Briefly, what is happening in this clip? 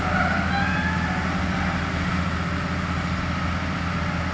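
Hitachi Zaxis 200-5G excavator's diesel engine running steadily while the arm digs.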